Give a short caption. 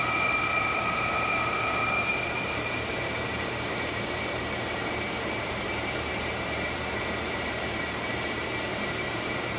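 Floor-type horizontal boring mill running: a steady mechanical hum with high whining tones.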